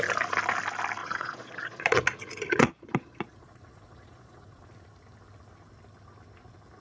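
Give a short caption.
Rice being rinsed by hand in a pot of water.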